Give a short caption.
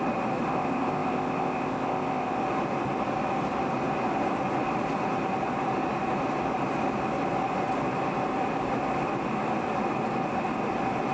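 Steady cabin noise of a Boeing 747-400 in flight.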